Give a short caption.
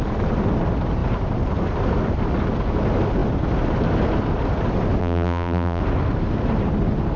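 Wind rushing over the microphone of a skier going downhill at speed, mixed with the rumble of skis running on groomed spring snow.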